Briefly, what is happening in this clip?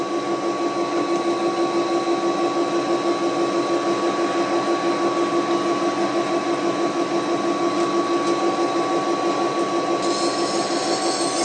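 Electric wet knife-sharpening machine.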